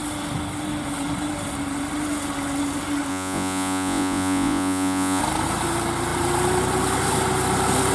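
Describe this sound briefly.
Deutz D5006 tractor's air-cooled diesel engine running steadily while it pulls a straw roll baler, getting louder as it approaches.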